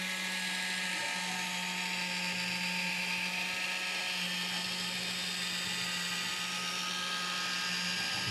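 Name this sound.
can opener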